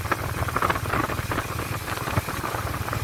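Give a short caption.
Honda H'ness CB350's air-cooled single-cylinder engine running at cruising speed as the motorcycle rides along, with a steady low engine drone under the rush of passing air, which swells and fades a few times.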